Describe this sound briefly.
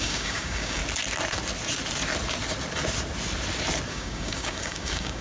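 Disposable nappy having its adhesive tabs peeled open and crinkling as it is pulled off, in several short ripping bursts.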